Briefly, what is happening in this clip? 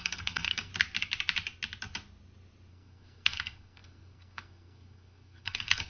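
Typing on a computer keyboard.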